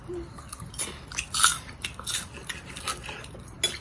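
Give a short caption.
Close-up crunching and chewing of crisp crackers, in short irregular crackles, with a few light clinks of a fork against a plate.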